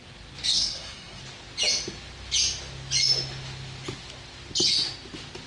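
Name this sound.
bird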